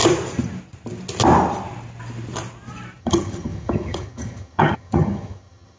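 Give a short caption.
A cleaver chopping on a thick round wooden chopping block, mincing garlic and cutting red chilies.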